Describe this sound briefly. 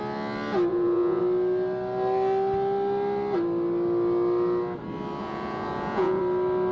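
Porsche 718 Cayman GT4 RS's naturally aspirated flat-six at high revs, heard from inside the cabin on track: the note climbs in pitch under full throttle, broken by quick gear changes.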